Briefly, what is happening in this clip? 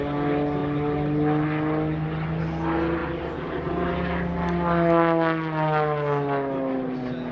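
Propeller-driven piston engine of an MXS aerobatic monoplane droning overhead during aerobatics. Its pitch climbs.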